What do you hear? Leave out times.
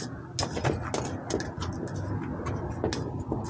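Scattered light clicks and taps of the bullet mold and its pliers-style handles being worked with gloved hands, over a faint low background hum.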